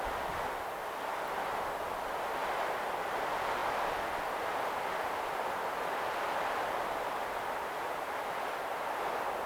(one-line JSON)
{"title": "Hures-la-Parade, France - Blowy winter", "date": "2015-03-01 12:50:00", "description": "Wind is gelid and powerful, during a winterly break.", "latitude": "44.26", "longitude": "3.45", "altitude": "999", "timezone": "Europe/Paris"}